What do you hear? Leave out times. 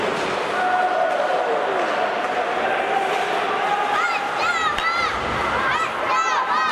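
Ice hockey play in a rink: sticks and the puck clack and thud against the boards while voices shout.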